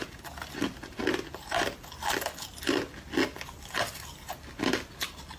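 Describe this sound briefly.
A person biting off and chewing pieces of hard clear ice.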